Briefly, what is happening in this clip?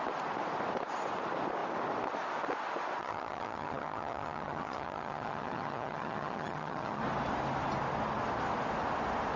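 City road traffic heard over steady wind and road noise.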